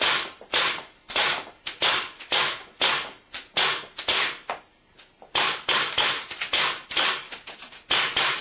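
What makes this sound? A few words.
airgun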